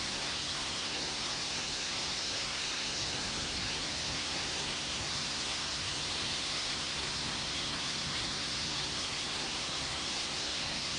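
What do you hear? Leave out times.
Heavy downpour: a steady hiss of rain falling on pavement, trees and parked cars.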